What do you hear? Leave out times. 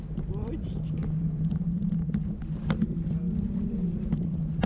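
Wind on a parasail rig over open water: a steady low hum with scattered sharp clicks.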